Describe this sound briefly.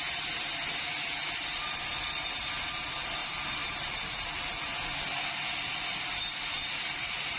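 Vertical band sawmill running and cutting meranti timber: a steady hiss of the blade through the wood.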